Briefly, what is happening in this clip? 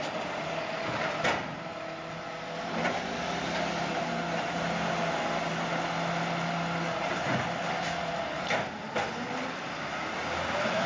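Volvo side-loader garbage truck running as it collects bins.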